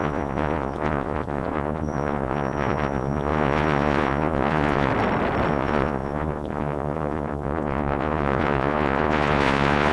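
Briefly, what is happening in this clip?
Wind buffeting the microphone of a camera on a moving mountain bike, growing louder as the bike picks up speed, with the bike rattling and knocking over the rough track.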